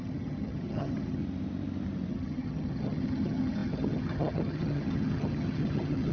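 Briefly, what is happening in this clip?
Motorcycle and car engines revving and accelerating past in several cut-together shots, their pitch rising and falling.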